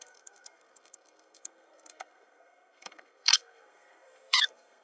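Small plastic clicks and light rattling as AA batteries are pressed into a Lego Technic battery box, then a few sharper, louder clicks in the second half.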